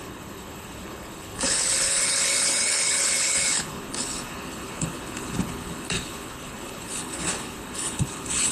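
Cordless drill boring a screw hole through a plastic front skirt. The motor spins up quickly about a second in, runs steadily for about two seconds, then stops. A few sharp clicks and knocks follow.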